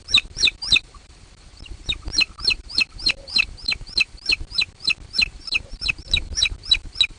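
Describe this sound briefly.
Booted eaglet begging.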